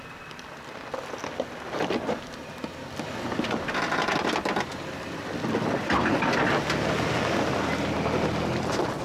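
Toyota 4Runner's tyres crunching and popping over gravel and rocks as it crawls through a rocky washout, with a sharp knock about six seconds in, the loudest sound. The engine runs steadily at low speed near the end.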